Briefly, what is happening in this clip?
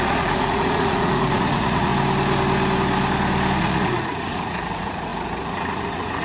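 Case 770 backhoe loader's diesel engine running under load while it loads soil, revving up and down with the work.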